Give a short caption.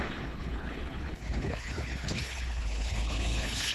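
Storm wind buffeting the microphone.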